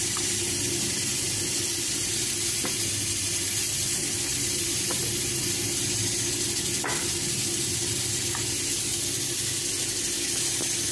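Milk with flour dumplings (dudh roti) simmering in a stainless steel pot on a gas stove: a steady hiss with a few faint pops or ticks, the clearest about six and a half seconds in.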